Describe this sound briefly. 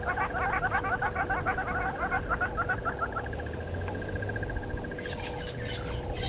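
African bush ambience.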